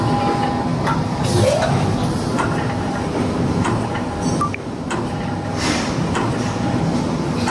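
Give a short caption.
Full automatic wire mesh panel welding machine running.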